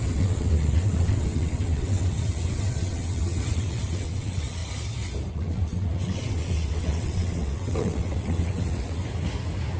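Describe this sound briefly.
Freight wagons of a train, container and empty flat wagons, rolling past close by on steel wheels: a steady, loud, low rumble of wheels on the rails.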